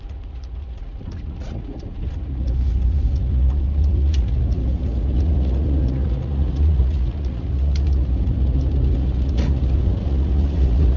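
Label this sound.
car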